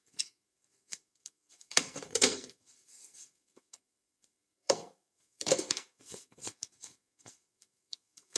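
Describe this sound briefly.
Water pouring into plastic blender cups of chopped spinach, carrots and celery.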